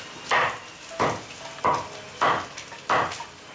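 Cleaver chopping a charcoal-grilled duck on a chopping board: six evenly spaced strokes, about one every two-thirds of a second.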